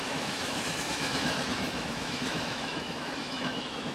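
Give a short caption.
EMD WDP-4 diesel locomotive.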